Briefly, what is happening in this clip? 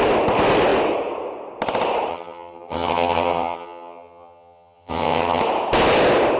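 Old AR-10 rifle in 7.62×51 mm fired on full auto in about ten short bursts, each cutting off into a decaying echo before the next.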